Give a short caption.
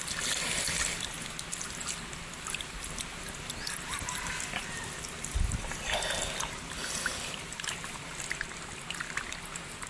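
Water sloshing and splashing in a plastic basin as raw pork intestines are pressed down and kneaded by hand to rinse them.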